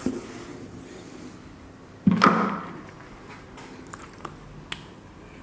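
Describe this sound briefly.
A whiteboard duster wiping marker writing off a whiteboard in repeated rubbing strokes.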